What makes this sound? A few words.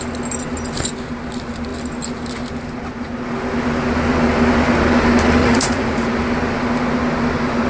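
metal jingling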